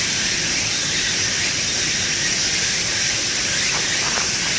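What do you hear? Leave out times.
Steady, unbroken high-pitched chorus of cicadas.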